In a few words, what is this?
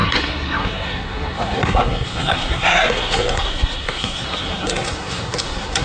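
basketball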